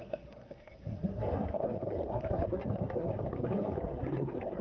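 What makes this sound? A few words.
scuba regulator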